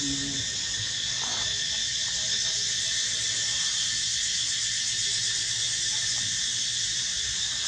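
Steady, high-pitched drone of an insect chorus that holds unchanged throughout.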